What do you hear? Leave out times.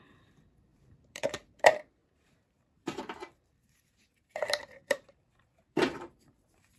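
Hard pieces of peanut brittle clicking and clattering as they are dropped into a plastic tub, at irregular intervals, with the baking paper rustling as pieces are picked up.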